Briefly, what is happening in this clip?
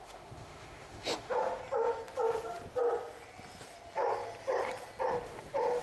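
Vizsla giving play barks.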